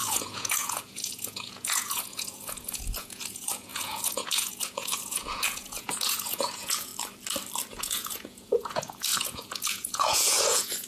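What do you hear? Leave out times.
Close-miked eating of grilled chicken by hand.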